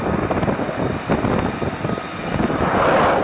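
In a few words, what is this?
jet engine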